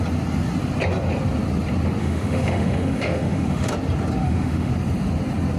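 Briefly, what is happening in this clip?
Caterpillar 320C excavator's six-cylinder diesel engine running steadily while it digs.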